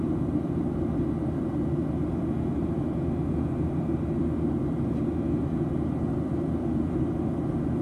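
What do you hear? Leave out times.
Boeing 737-800's CFM56 jet engines and rushing air heard from inside the passenger cabin in flight: a steady, deep rumble that does not change.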